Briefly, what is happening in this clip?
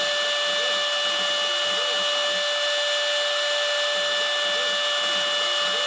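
The spindle of a homebuilt CNC mill runs steadily as its bit mills hexagonal pockets into florist foam. There is a steady high whine, with low rumbling that comes and goes.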